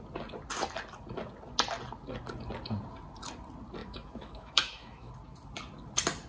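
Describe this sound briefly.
A person chewing a mouthful of egusi and okra soup with meat, eaten by hand: wet mouth smacks and irregular sharp clicks.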